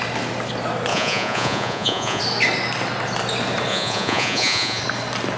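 Table tennis rally: the ball clicking in quick, irregular succession off the paddles and the table, over a steady low hum and the murmur of a crowded hall.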